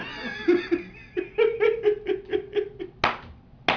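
Hearty laughter: a run of quick rhythmic "ha-ha" pulses, about five a second, then a few sharp breathy gasps near the end.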